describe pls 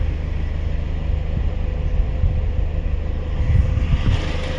Sound effects > Other mechanisms, engines, machines
clip auto (8)
Avensis, Auto, Toyota